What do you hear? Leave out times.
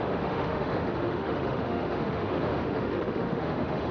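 Steady wind rush on the microphone of a moving motorcycle, with the engine and road noise underneath.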